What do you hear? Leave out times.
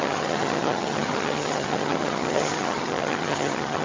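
Steady noise of wind buffeting the microphone and open sea water around a small boat.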